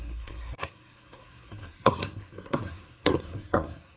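Wooden spoon tossing raw kohlrabi cubes with olive oil and salt in a plastic mixing bowl, knocking against the bowl and the cubes in a run of separate knocks, about two a second. A low hum stops under a second in.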